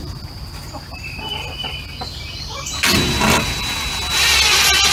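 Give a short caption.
Chickens clucking softly now and then.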